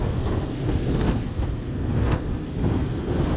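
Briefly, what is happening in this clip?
Heavy wind buffeting the microphone over a steady low rumble, with scattered short knocks.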